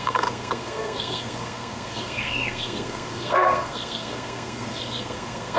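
Garden birds calling: two short, loud calls about two seconds apart, a little after the middle and at the very end, over faint, repeated high chirping. Just after the start comes a brief wing flutter from a wood pigeon landing at the bird table.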